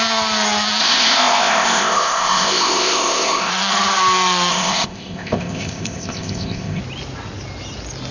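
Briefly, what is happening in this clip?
Rotary tool with a small cut-off disc spinning up with a rising whine and cutting into a brass sleeve; the pitch wobbles and sags under load.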